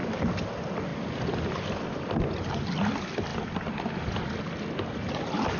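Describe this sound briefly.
Sea water washing and splashing around a sit-on-top kayak being paddled out through shore break, with paddle strokes splashing and wind buffeting the microphone.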